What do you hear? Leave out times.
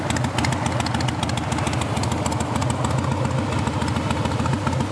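Harley-Davidson Softail Slim's V-twin idling steadily through a Bassani aftermarket exhaust.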